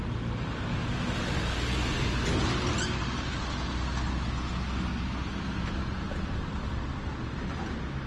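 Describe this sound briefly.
Street traffic.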